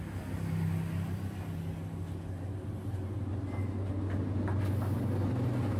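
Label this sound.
engine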